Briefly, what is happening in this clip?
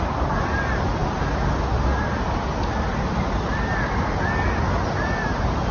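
A bird calling repeatedly, many short arched chirps, over a steady low outdoor rumble.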